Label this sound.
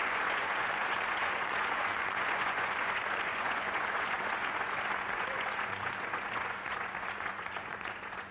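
applause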